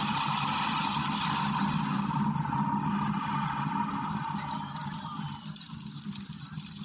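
Show soundtrack played loud over a hall's sound system: a low, steady rumbling effect. Its higher part fades out about five or five and a half seconds in, leaving the low rumble a little quieter.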